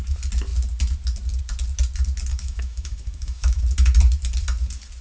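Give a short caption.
Typing on a computer keyboard: a quick, irregular run of keystrokes as a sentence is typed out.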